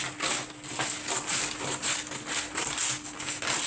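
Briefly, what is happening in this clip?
Pattern paper rustling and crunching as it is handled and cut with scissors, in irregular bursts.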